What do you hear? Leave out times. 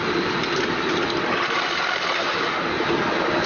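Large metal lathe running, spinning a heavy welded bearing housing in a big four-jaw chuck: a steady mechanical whirr with a low hum.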